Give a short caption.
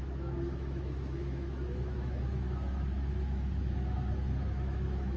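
A steady low hum that does not change, with faint voices in the background.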